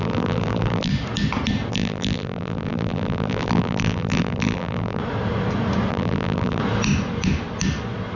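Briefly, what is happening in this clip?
Hand hammer striking red-hot wrought iron on an anvil in runs of several quick blows with short pauses between them. Some blows leave a brief ring from the anvil, and a steady rush continues underneath.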